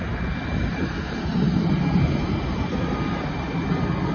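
A steady low rumble of jet aircraft engine noise, with a faint thin whine above it.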